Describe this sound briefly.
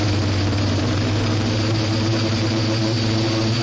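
Quadcopter drone's electric motors and propellers humming steadily.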